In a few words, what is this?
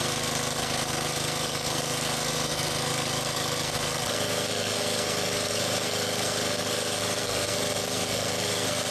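water pump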